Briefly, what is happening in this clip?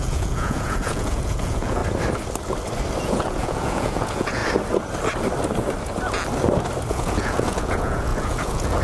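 Dirt bike engine running steadily as the bike rides along single-track trail, mixed with wind buffeting on the helmet microphone.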